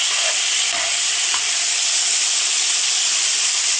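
Butter melting and sizzling in a hot frying pan: a steady high hiss with a couple of faint pops in the first two seconds.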